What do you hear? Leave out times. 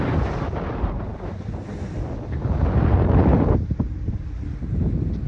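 Wind buffeting the microphone over the rush of water along the hull of an IMOCA 60 racing yacht sailing fast through the sea.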